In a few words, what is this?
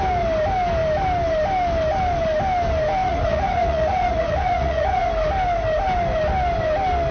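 siren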